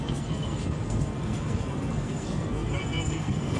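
Steady low rumble of distant city traffic, with some wind on the microphone.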